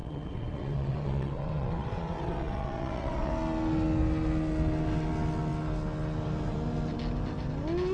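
Electric motor and propeller of a Great Planes Cherokee 46 RC model plane on its takeoff run: a whine that starts about a second in, creeps up in pitch, then climbs sharply near the end as the throttle opens.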